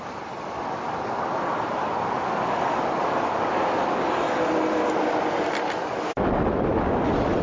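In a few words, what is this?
water spray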